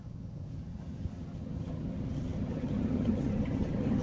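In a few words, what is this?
rumble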